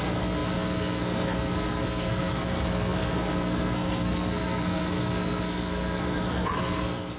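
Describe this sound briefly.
Steady electrical buzz and hum on an open audio line, a stack of fixed tones.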